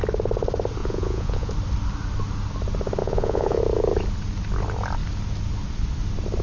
Malton, UK - frogs and toads ...
common frogs and common toads in a garden pond ... xlr sass on tripod to zoom h5 ... time edited unattended extended recording ... bird calls ... pheasant at end of track ... the pond is now half full of frog spawn ...
Yorkshire and the Humber, England, United Kingdom, 21 March 2022, 00:32